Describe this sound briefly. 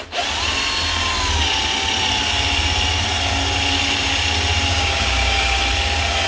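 Electric drill boring out a rivet in a car door hinge limiter.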